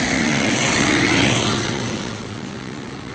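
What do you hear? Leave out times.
Traffic on a road close by.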